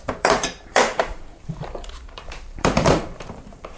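Several sharp clicks and knocks of hard plastic as the motor head of an electric food chopper is handled and fitted onto its lid, the loudest about a second in and again near three seconds.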